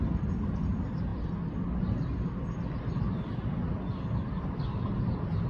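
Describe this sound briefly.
A steady low rumble of outdoor vehicle noise, without clear engine tones, that swells and eases a little.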